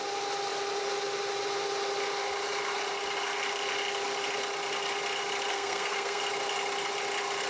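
Milling machine spindle running at a steady pitch while a 45-degree chamfering end mill cuts the corner of a metal base plate in a conventional-milling pass.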